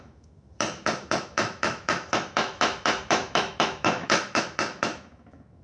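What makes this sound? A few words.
knife chopping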